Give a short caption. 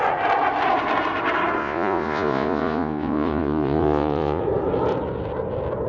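Saab JAS 39 Gripen fighter's single Volvo RM12 jet engine in a display flypast.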